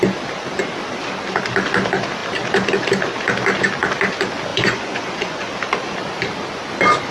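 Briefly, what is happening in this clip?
A fork beating eggs in a bowl: fast runs of light clicks and taps as the tines strike the bowl.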